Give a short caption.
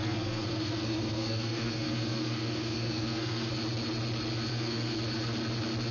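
Multirotor drone's electric motors and propellers humming steadily, with small shifts in pitch as the motor speeds adjust.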